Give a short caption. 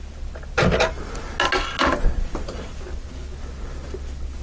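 Handling noise from an LCD control panel on 3D-printed PLA brackets being moved and fitted against a 3D printer's top frame rail. Scattered light clicks and rubs.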